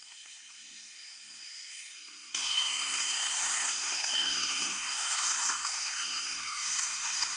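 Philips S9000 rotary electric shaver running and shaving through shaving foam on stubble, a steady buzz that jumps suddenly louder about two seconds in.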